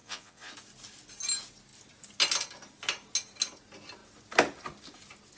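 Scattered metallic clicks and clinks of hand tools and small metal parts being handled on an ATV engine's cylinder head. A brief ringing clink comes about one and a half seconds in, and a sharper knock about four and a half seconds in.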